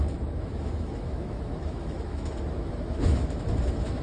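Interior ride noise of a 2023 New Flyer Xcelsior XDE40 diesel-electric hybrid city bus under way, heard near the front: a steady low rumble of drivetrain and road. A brief louder thump comes a little after three seconds in.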